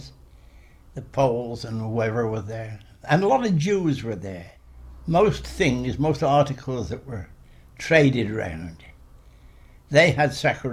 Blechhammer, Kędzierzyn-Koźle, Poland - A POW Remembers
An aural document by Harold Pitt, POW No 5585 who was captured 26th May 1940 and spent some years at this spot in Bau und Arbeits Battallion (BAB) 21, a work camp for British Prisoners of War. He was liberated by the Americans in April 1945. He died 10th April (my birthday) 2011 aged 93. He was my father.
powiat kędzierzyńsko-kozielski, województwo opolskie, Polska, 7 April 2007